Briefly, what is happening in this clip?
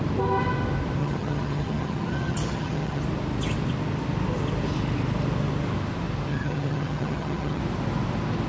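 Outdoor ambience with a steady low rumble.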